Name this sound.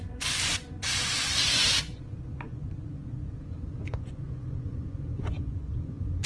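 spray paint can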